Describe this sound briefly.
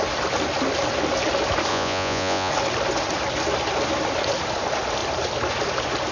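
Steady splashing and trickling of water from a bubbling fountain in a round stone bowl.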